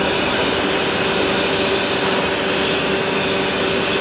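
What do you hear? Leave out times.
Steady hiss of steam venting from steam locomotive 3801, a C38-class Pacific.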